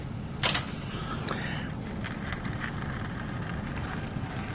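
Low steady room hum with a single brief click about half a second in and faint scraping as a hand tool strikes off excess epoxy grout over taped moulds.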